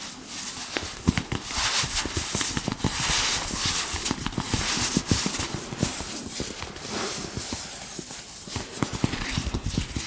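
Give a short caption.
Close-miked ASMR hand sounds: palms and fingers rubbing together and brushing over bare skin of the forearm, a dense run of soft crackles and swishes.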